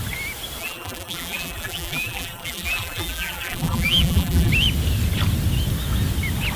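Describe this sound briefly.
Birds chirping and peeping in many short high calls.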